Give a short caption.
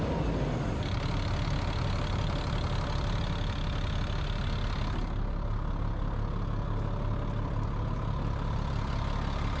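Diesel engine of a 1997 GMC C7500 truck idling steadily, a Caterpillar inline six.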